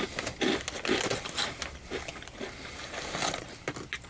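Chewing a mouthful of crunchy Lotte shrimp-and-squid crackers: a run of irregular crisp crunches, thickest in the first two seconds, then thinning out.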